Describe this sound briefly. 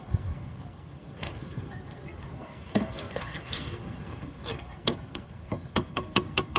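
Metal wire strainer clinking and scraping against a kadai while fried palm fritters are scooped out. There are a few scattered clinks.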